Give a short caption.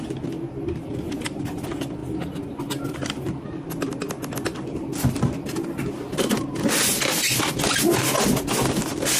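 A cardboard box and its packing being handled: irregular knocks, scrapes and slides of cardboard as the lid comes off.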